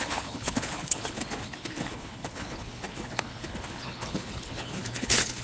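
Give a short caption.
A horse's hoofbeats as it canters and jumps on a sand arena.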